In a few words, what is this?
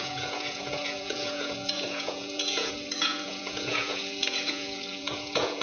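frying onions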